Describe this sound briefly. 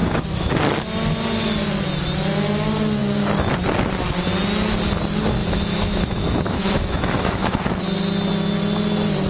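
3DR Y6 hexacopter drone's six electric motors and propellers running in flight, a steady buzzing drone whose pitch wavers a little up and down. Brief rushes of noise cut across it a few times.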